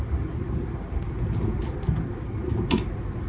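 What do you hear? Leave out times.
Typing on a laptop keyboard.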